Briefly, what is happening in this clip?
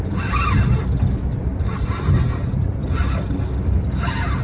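Fishing reel cranked against a heavy hooked fish.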